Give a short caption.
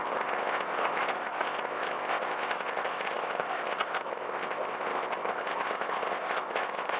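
Steady rushing wind and tyre-on-road noise from a camera riding on a moving bicycle.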